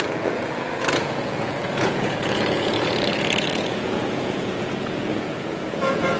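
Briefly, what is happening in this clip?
A procession of motorcycles and other vehicles passing, many engines overlapping and rising and falling in pitch as they go by, with horn toots.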